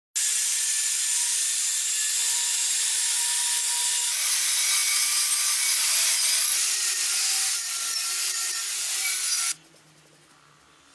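Angle grinder with a wire cup brush scrubbing rust off a steel cleaver blade: a steady, harsh scratching hiss over the faint hum of the motor. It starts about half a second in and cuts off suddenly near the end.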